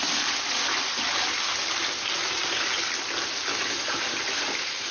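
Water pouring steadily from a jerry can into a reef aquarium. It flows smoothly without glugging, through an air hole cut in the can.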